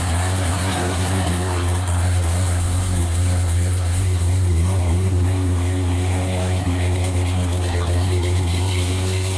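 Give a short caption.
Camaro ZL1's supercharged V8 idling close by with a steady low note.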